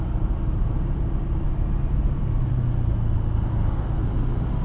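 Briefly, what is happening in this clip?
Honda PCX 160 scooter's single-cylinder engine running at low speed in city traffic: a steady low hum under road and wind noise, with other vehicles around.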